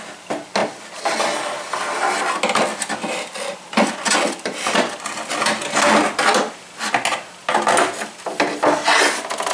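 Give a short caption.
Fibreglass body panels of a scale GT40 shell scraping, rubbing and knocking against each other as the tail section is pushed and shifted on the body, which it will not seat on.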